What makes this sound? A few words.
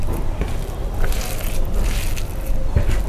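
food mixing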